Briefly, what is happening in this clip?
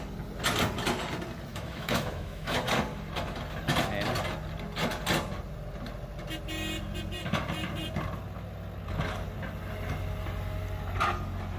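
Sumitomo S265 hydraulic excavators' diesel engines running steadily under load while digging wet mud.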